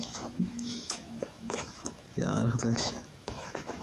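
Taps on a tablet's touchscreen during drawing strokes: several short, sharp clicks at irregular intervals.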